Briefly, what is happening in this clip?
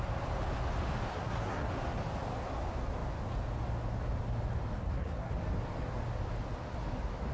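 Outdoor city background noise: a steady low rumble with a hiss of noise above it, with no single distinct event.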